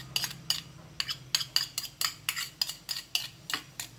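Metal spoon scraping and knocking against a small ceramic bowl to get the last of the chilli sauce out: rapid clinks, about five a second, over a low steady hum. The clinks stop near the end.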